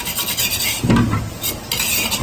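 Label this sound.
wok and ladle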